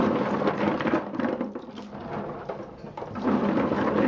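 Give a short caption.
Black walnuts churned by gloved hands in a stainless steel sink full of water.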